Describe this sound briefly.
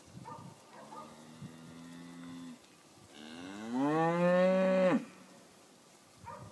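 Heifers mooing.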